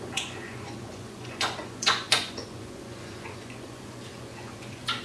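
A few short lip smacks and tongue clicks from people tasting a mouthful of beer, three of them close together about one and a half seconds in, over a low steady room hum.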